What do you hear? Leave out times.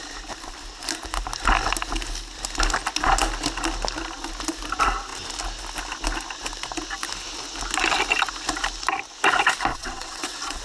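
Mountain bike ridden along a wooded dirt trail: tyres crunching over dry leaves and sticks, with constant clicks and rattles from the bike and a low rumble on the microphone.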